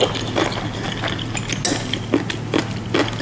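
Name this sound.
eating noodles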